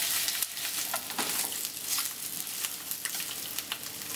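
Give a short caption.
Marinated chicken pieces sizzling and crackling in hot oil in a nonstick frying pan, stirred and turned with wooden chopsticks a few times.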